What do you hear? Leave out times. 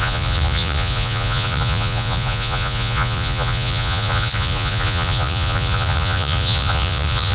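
Pond water bubbling and trickling over a steady low hum, with two faint clicks.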